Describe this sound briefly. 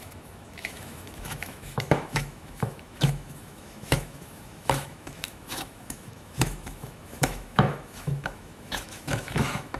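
Hands kneading soft bread dough, slapping and pressing it in a stainless steel bowl and against a wooden board.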